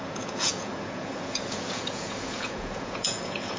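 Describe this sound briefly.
Kitchen scissors snipping through garaetteok rice cake sticks, with metal tongs and chopsticks clicking against a glass plate: about ten sharp clicks, irregularly spaced, the loudest two with a brief ring, over a steady low hum.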